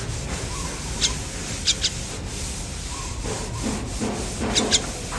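Myna moving about on plastic shade netting: faint scratchy rustling, with a few short high squeaks, once and then in two quick pairs.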